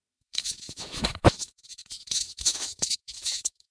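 Irregular rustling and scraping from a phone being handled and rubbed right at its microphone, starting about half a second in and cutting off shortly before the end.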